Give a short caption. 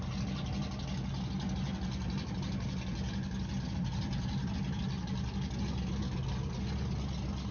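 Dodge Super Bee's V8 idling steadily through its exhaust.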